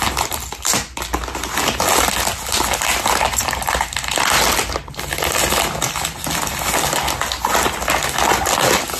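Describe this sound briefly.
Green plastic poly mailer bag crinkling and rustling as it is pulled and torn open by hand, with a few louder sharp crackles along the way.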